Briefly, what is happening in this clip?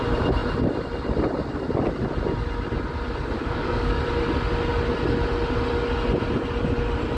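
A ship's engines and machinery droning steadily while underway, with a constant mid-pitched hum over a heavy low rumble.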